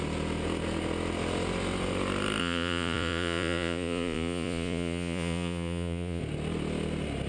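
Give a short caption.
Yamaha YFZ450 quad's single-cylinder four-stroke engine running while riding.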